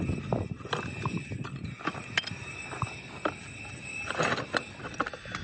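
Irregular knocks and clanks of cast-iron brake-drum work, with a short scraping rush about four and a half seconds in, over a faint steady high machine whine.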